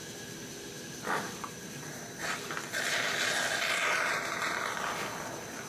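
Suction catheter in a tracheostomy tube drawing up airway secretions: a loud wet hiss that starts about two and a half seconds in and lasts about two and a half seconds. It is preceded by a brief sharp sound about a second in.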